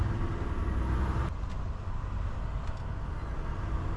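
Lorry engine and road noise heard inside the cab while driving: a steady low rumble. The sound changes abruptly about one and a half seconds in.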